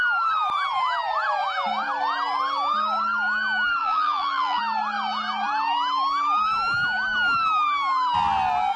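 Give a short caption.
Sirens of several parked police and other service vehicles wailing together, their rising and falling cycles overlapping.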